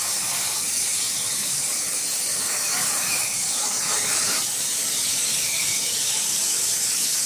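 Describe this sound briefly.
CNC plasma cutter torch cutting steel plate, a steady loud hiss.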